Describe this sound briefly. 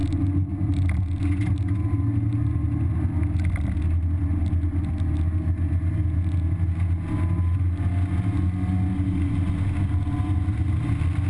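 1991 Mazda Miata's 1.6-litre four-cylinder engine, with stock exhaust, running hard at track speed, heard from inside the cabin over heavy road and wind rumble. The engine note shifts in pitch a few times through the lap.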